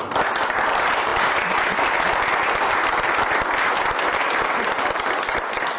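Audience applauding: dense, steady clapping that starts at once and dies away just before the end.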